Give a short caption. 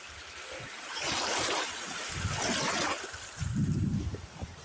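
Small choppy sea waves, whipped up by a rising storm wind, washing in over a shallow grassy shore and splashing right over the microphone.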